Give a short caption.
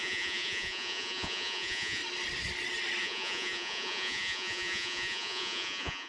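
Cordless angle grinder running steadily with a thin abrasive cut-off disc, cutting through a flat steel bar.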